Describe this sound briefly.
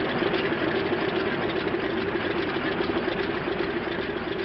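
Propeller aeroplane engine running with a steady, fluttering drone.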